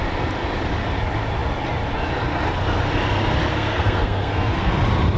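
Small-displacement motorcycle engine running steadily while riding through town streets, with road and wind noise on the rider's camera; it grows a little louder in the second half.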